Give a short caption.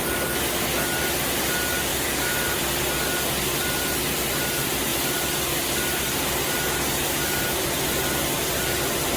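Compact street sweeper working: its engine runs steadily while the rotating side brush scrubs along the kerb and grass with a constant hiss.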